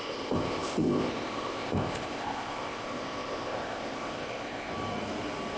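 Steady machine hum with a faint steady whine, and a few short knocks and clicks, about half a second, one and two seconds in, as wires are pulled out of a control cabinet's terminal blocks and wiring ducts.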